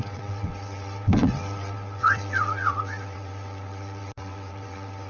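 Steady low electrical hum, with a single thump about a second in and a brief warbling whistle about a second later. Near the end a sustained droning tone swells in.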